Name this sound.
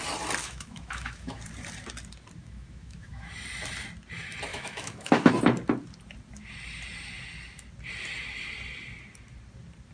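breathing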